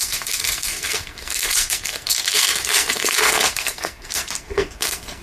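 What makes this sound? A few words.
card pack wrapper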